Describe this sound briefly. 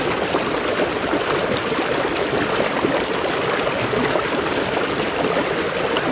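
Shallow stream running over a small drop between rocks and branches: a steady, even rush and splash of water.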